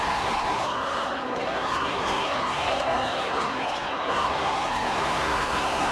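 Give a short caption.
Basketball game sounds in a reverberant gymnasium: a crowd shouting and cheering over many overlapping voices, with a basketball bouncing on the court.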